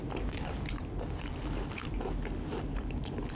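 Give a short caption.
Close-up crunching and chewing of crispy battered fried cempedak fritters, with sharp, irregular crackly crunches scattered throughout.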